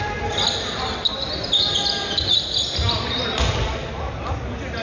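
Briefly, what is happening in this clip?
Echoing gym sound during a volleyball match: a volleyball thudding several times, short high squeaks of athletic shoes on the hardwood court, and players' voices in the background.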